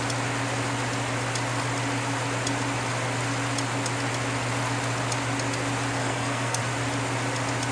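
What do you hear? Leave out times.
1933 Frigidaire condensing unit running steadily, its electric motor and compressor giving an even low hum while the system is being charged with refrigerant. Rain patters in the background.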